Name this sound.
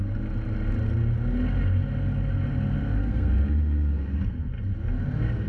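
dune buggy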